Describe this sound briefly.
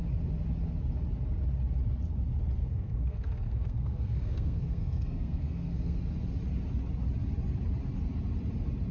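Car engine and road noise heard from inside the cabin while driving.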